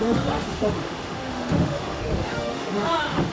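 Indistinct voices of footballers and onlookers calling and talking on the pitch, in short scattered bursts over a steady rushing background noise.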